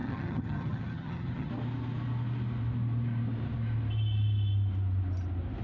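Motor traffic with a vehicle engine running as a steady low hum, its pitch shifting about half a second in and again near the end, with voices in the background.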